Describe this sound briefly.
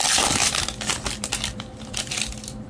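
A Topps baseball card pack's wrapper being torn open and crinkled.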